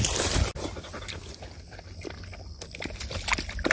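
Dog panting, after an abrupt cut less than a second in.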